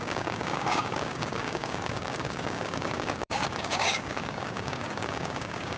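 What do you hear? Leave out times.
Steady rain pattering on a tent's fabric, heard from inside the tent.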